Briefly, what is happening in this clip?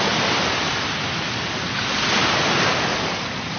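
Small sea waves breaking and washing up a sand-and-pebble beach.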